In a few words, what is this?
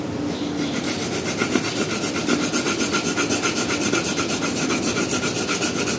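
colored pencil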